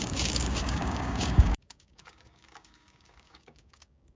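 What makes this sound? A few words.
computer keyboard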